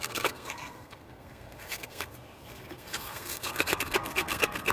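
Screwdriver tip scraping rust, sand and dirt deposits out of the pad slots of a Toyota Fortuner's front brake caliper bracket, metal on metal. Quick scraping strokes, a short pause, then a fast run of scrapes with a slight metallic ring.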